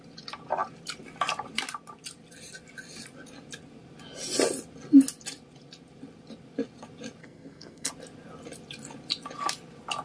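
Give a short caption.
Slurping and chewing of ramen noodles, with scattered light clicks of wooden chopsticks against the bowl.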